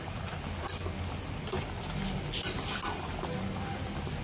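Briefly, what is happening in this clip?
A spoon stirring chicken skins in a stainless steel pot, with wet scraping and sharp clinks against the pot's side several times.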